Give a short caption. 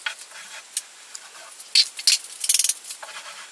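Paint roller on an extension pole rolling paint across a ceiling.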